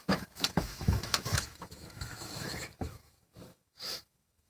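Handling noise from a hand-held camera being carried: a quick run of knocks, clicks and rustles that dies away after about three seconds, then a single short hissy burst about four seconds in.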